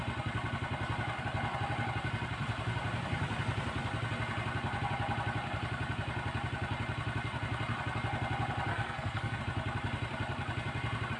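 Motorcycle engine idling steadily, with an even, fast pulse.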